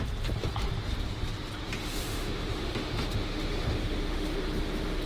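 Steady rushing hum of an air-conditioning unit, with a low steady tone joining about halfway through. A few light knocks and taps sound in the first half as a shiplap panel is handled against the wall.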